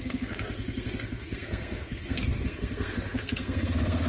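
Motorcycle engine running at low revs, a steady fast putter that grows louder about three and a half seconds in.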